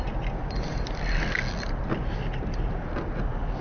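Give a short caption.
Wind rumbling on a body-worn camera microphone.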